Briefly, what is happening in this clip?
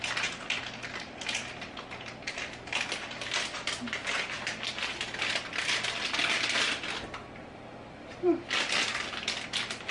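Crinkling and rustling of a plastic bag of sweet preserved radish being handled and opened, in irregular bursts with short pauses, with a few light clinks of kitchenware.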